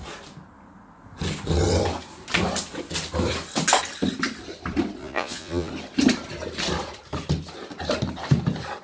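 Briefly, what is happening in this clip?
Saint Bernard making excited vocal noises in bouts, with many sharp clicks and knocks as it scrambles about on a tiled floor.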